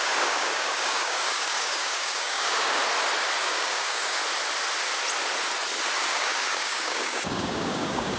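Steady hiss of ocean surf breaking on a rocky shore, even and unbroken. About three-quarters of the way through, a low rumble joins it.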